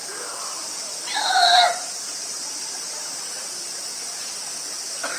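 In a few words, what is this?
sea lion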